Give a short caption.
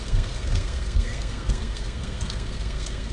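Lumpia (spring rolls) deep-frying in hot oil in a pot, with a steady sizzle.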